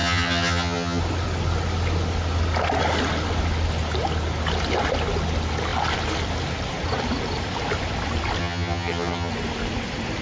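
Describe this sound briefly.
Shallow stream running over rocks, with irregular splashes as a person wades through it and dips their hands into the water.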